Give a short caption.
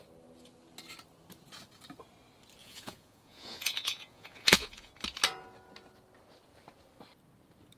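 Scattered metal clinks and knocks of a small folding shovel and a steel percolator coffee pot against the fire's stones and coals. They come in short clusters.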